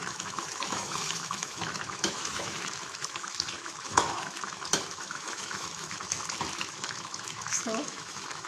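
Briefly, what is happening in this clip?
Thick chicken gravy simmering and sizzling in a steel pot while a metal spoon stirs it.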